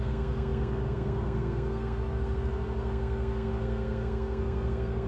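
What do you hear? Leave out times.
Skid steer's diesel engine running steadily at working throttle to drive the mounted firewood processor's hydraulics, with a steady tone held over the drone.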